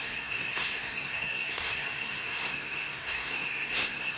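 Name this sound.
knife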